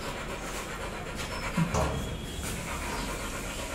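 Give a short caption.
A beagle panting softly with its mouth open.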